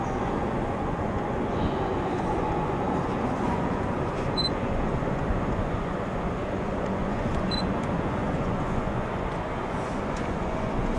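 Steady railway station ambience: a constant rushing noise with faint wavering distant tones, and two short high beeps about three seconds apart.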